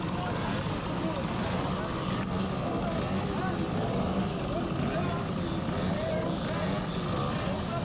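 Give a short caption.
A crowd of two-stroke mopeds idling and blipping together in a steady, dense drone.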